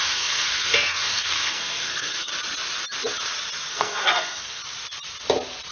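Snake meat, lemongrass and turmeric stir-frying in oil in a steel wok: steady sizzling, with the metal spatula scraping and clicking against the pan several times. The sizzle grows a little quieter near the end.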